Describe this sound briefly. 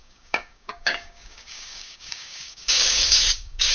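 Aerosol spray can sprayed over a steel brake disc rotor: a quick series of short hissing spurts.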